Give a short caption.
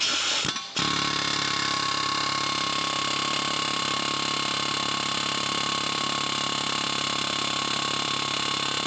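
Pneumatic air hammer with a punch bit hammering on a tight press-fit ball joint in a steering knuckle, trying to drive it out.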